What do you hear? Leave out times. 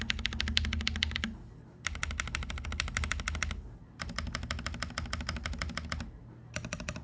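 Typing on a Dolice custom mechanical keyboard with lubed Holy Panda tactile switches, aluminum plate and PBT keycaps, no foam.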